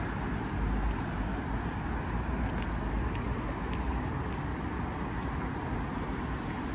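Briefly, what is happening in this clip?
Street traffic noise: a steady low rumble of cars on a road that slowly fades.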